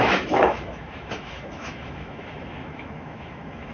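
Two brief rustles from a large paper board being handled, then quiet room tone, with a sharp click at the very end.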